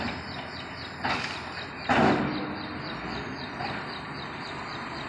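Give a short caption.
Metal clanks from a reach stacker handling steel shipping containers: two lighter knocks.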